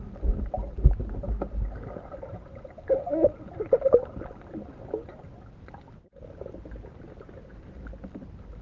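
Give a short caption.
Muffled underwater ambience.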